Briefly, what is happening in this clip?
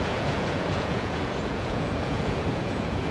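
Freight train of autorack cars rolling past, a steady noise of steel wheels running on the rails.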